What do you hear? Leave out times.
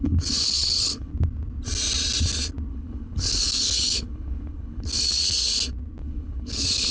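Barn owl nestlings hissing over and over: the breathy 'snoring' food-begging call of barn owl chicks.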